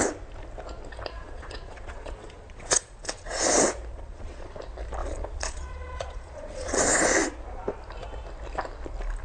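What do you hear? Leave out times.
A person eating black bean sauce noodles.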